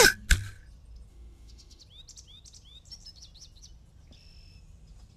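The quadcopter's DYS SE2205 brushless motors wind down, their whine falling quickly in pitch, and end in a thump as it settles into the grass. Then several small birds chirp with short, falling calls.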